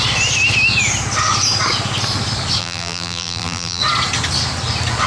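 Small birds chirping: many short, high chirps scattered throughout, with a brief warbling trill about half a second in.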